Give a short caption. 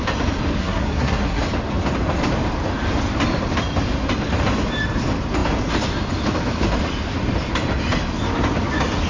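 Empty log flatcars of a Portland and Western freight train rolling over a wooden trestle: a steady rumble with wheels clicking over the rail joints.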